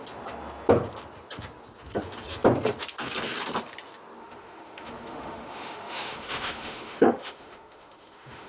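Several sharp knocks and clatters of wood and tools being handled: one about half a second in, a cluster around two and a half seconds in, and a sharp one near the end, with light clicks between.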